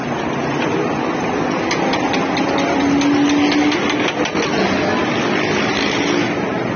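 Beaten egg frying on a hot flat steel griddle, with a steady sizzle and metal spatula clicking and scraping on the griddle about one and a half to four and a half seconds in. A steady engine hum runs underneath.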